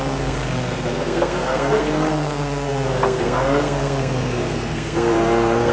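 In-car sound of a Ford Sierra Cosworth race car's turbocharged four-cylinder engine under racing load, its pitch rising and falling through gear changes. About five seconds in it gets louder and settles on a steadier note.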